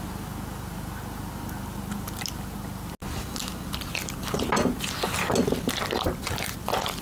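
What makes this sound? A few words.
whisk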